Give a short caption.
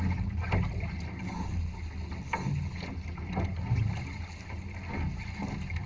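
Water rushing and slapping against the hull of a Challenger trimaran under sail, under a steady low rumble of wind on the camera microphone.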